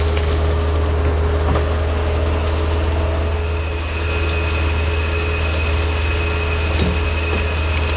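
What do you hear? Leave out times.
Diesel engine of an LKT 81 Turbo forestry skidder running steadily.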